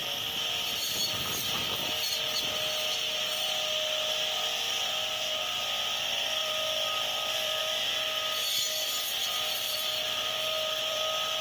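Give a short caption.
Massey Ferguson 385 tractor's diesel engine running with its front-mounted hydraulic tree-trimming saw, the circular cutter discs spinning with a steady whine as they cut through leafy branches.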